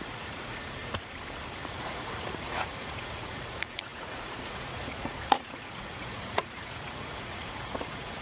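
Running stream water trickling steadily, with a handful of sharp clicks scattered through it, the loudest a little past halfway.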